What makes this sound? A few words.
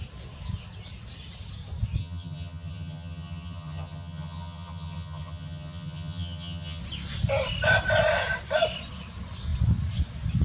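rooster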